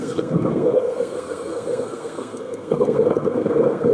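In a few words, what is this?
scuba bubbles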